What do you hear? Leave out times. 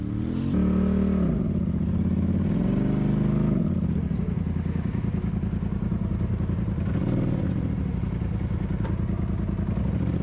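Side-by-side UTV engine running throughout.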